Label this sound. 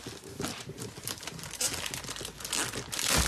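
plastic bag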